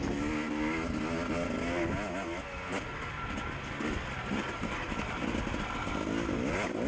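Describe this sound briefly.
KTM dirt bike engine revving up and down as it is ridden along a dirt trail, its pitch rising and falling with the throttle.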